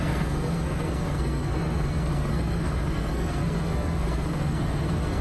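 Steady drone of a Quest Kodiak 100's PT6A turboprop engine and propeller as heard in the cockpit during the landing approach, an even low hum under a layer of rushing noise.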